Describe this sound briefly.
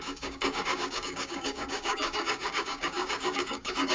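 A coarse hand file rasping across a wooden dowel, smoothing its tapered end in rapid repeated strokes.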